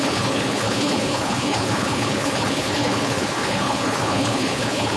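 Steady hiss and hum of an outdoor grill's gas burners running on high with an exhaust vent fan, while water drops sizzle on the heating griddle top as a test of whether it is hot enough.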